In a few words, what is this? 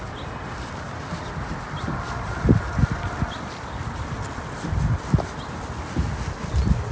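ambience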